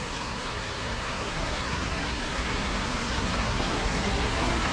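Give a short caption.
Steady rushing of falling water, growing louder throughout as the waterfall is approached.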